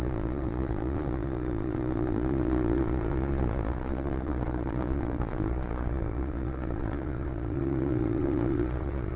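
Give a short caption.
Honda NC700's 670 cc parallel-twin engine running at low road speed on a gravel track. Its note rises and eases off several times as the throttle opens and closes, over steady wind and tyre noise.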